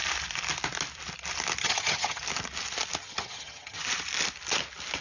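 Plastic bubble wrap crinkling and rustling as it is pulled off and unwrapped by hand, irregular, with a few sharper, louder crackles.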